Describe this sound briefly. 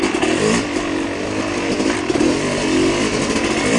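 Off-road dirt bike engine revving up and down as it is ridden, the pitch rising and falling without a break.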